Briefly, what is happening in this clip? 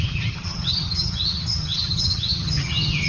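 Small birds singing.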